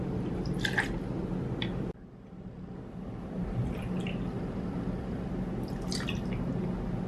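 Whisky poured from a glass bottle into a metal jigger and then tipped from the jigger into a glass, heard as faint trickling and dripping, with two light clicks near the start.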